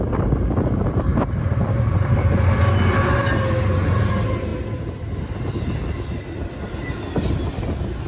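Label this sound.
freight train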